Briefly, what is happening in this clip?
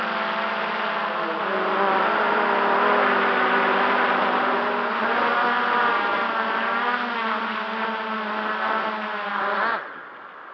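MJX Bugs 3 quadcopter's brushless motors whining, their pitches wavering as the drone descends and lands.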